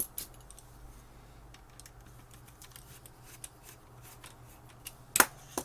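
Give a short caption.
Small clicks and taps of a tiny nut and the acrylic panel stack being handled while the nut is worked onto a case bolt.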